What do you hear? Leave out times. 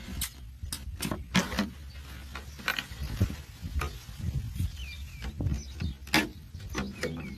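Irregular clicks, knocks and rustles from a handheld camera being carried while walking over grass, over a steady low rumble of wind on the microphone.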